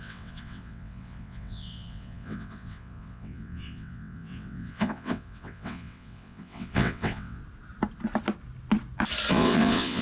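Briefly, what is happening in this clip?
Workshop power tools in quick succession: a heat gun blowing and winding down as it is switched off, motors spinning up and down, and a long stretch of grinding noise from a belt sander shaping wood.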